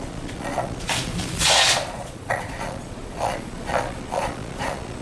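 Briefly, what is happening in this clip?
Hand-cranked XY cross-slide table.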